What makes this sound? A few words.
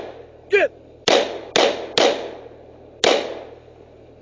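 pistol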